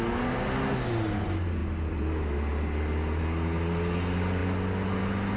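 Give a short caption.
Turbocharged Honda D16 four-cylinder engine, heard from inside the stripped-out Civic's cabin. Its revs rise and fall a few times as the car pulls away.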